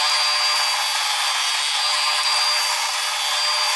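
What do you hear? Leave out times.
Benchtop edge belt sander running with a steady high whine while a plywood board's edge is held against the moving belt and sanded smooth.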